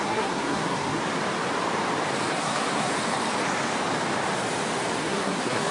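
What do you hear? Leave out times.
Steady rushing of a river's whitewater rapids running high after heavy rain.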